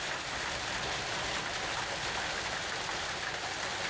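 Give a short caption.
Heavy hail pelting a wooden deck and fence, a dense steady clatter of countless small hits.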